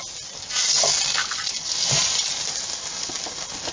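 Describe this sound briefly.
Metal fork clicking and scraping against a plate as hot, freshly grilled chicken is moved onto it.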